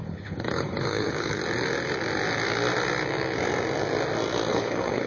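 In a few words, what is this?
ATV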